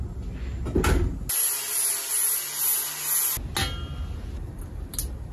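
Angle grinder grinding on a steel propane tank, heard as a hiss of about two seconds that starts and stops abruptly, with a few sharp clicks and handling knocks around it.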